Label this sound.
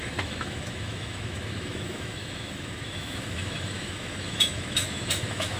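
truck engine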